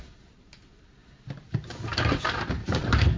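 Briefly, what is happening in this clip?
Clear plastic storage tubs being shifted on a wooden shelf.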